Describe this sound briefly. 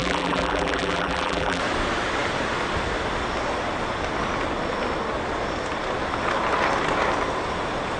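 Rain falling steadily during a thunderstorm, an even hiss.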